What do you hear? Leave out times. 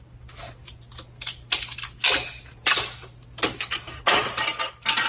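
Adhesive tape pulled off the roll in several short rips, with small clicks and rustles of handling, as a small toy water pistol is taped to a door.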